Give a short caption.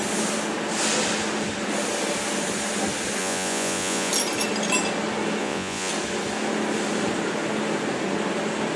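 Horizontal milling machine running steadily, a constant mechanical hum with a low tone.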